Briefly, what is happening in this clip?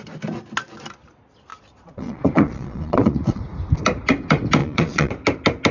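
Cordless power driver backing out screws from the wooden underside of a camper box: a motor whine that rises as it spins up, holds.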